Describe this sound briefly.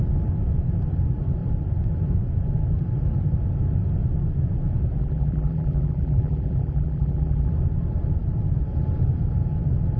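Steady, low rumble of jet airliner cabin noise, engine and airflow heard from inside the cabin at a window seat, with a faint steady whine above it, as the plane descends to land.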